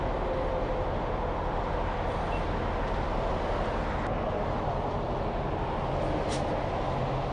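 Semi truck's diesel engine and road noise heard from inside the cab while driving: a steady drone with a low hum.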